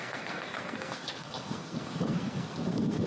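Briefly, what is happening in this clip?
Wind buffeting the microphone.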